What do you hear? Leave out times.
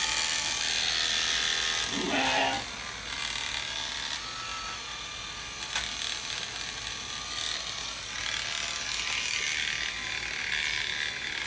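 Premier One electric sheep shearing clippers running steadily as they cut through a ram's fleece, a continuous buzz that gets louder in stretches.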